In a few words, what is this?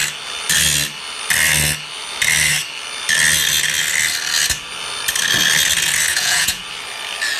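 angle grinder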